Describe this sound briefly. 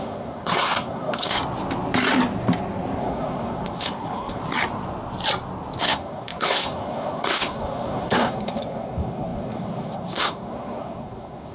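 Steel mason's trowel clacking and scraping against a brick and mortar.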